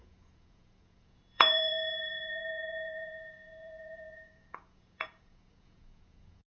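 A mindfulness bell struck once, ringing with a clear tone for about three seconds to open a moment of mindfulness. The ringing is then cut off with a short click, and a light clink follows half a second later.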